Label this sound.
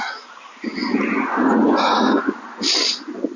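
footsteps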